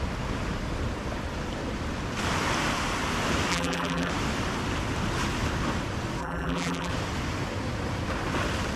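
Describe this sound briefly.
Ocean swell surging and washing over the rocks, with a steady low rumble of wind on the microphone.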